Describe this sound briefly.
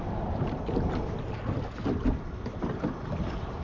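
Wind buffeting the microphone on a fishing boat, an uneven low rumble, with water slapping against the hull and scattered small knocks.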